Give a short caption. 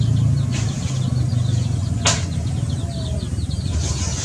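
Outdoor background.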